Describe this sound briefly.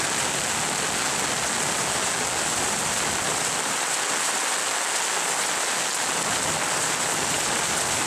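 Heavy rain falling steadily on a wet road.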